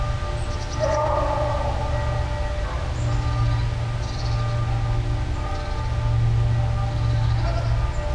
all the mornings of the ... - aug 15 2013 thursday 07:25
Maribor, Slovenia, 15 August, ~07:00